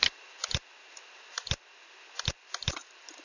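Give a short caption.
Computer mouse clicks, several single and in quick pairs.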